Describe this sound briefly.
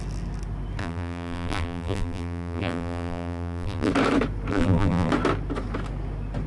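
Plastic and metal parts of a toy battle top clicking and rattling as they are handled over a plastic basin: a few light clicks.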